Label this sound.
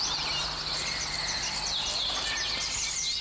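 insects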